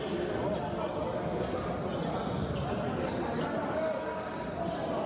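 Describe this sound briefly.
Basketball game sound in a gymnasium: a ball bouncing on the court amid the voices of players and spectators, echoing in the hall.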